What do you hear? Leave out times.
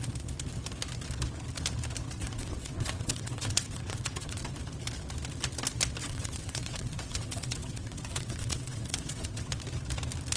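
Wood fire burning in an open fireplace grate, its birch and split logs crackling with many small irregular pops and snaps throughout.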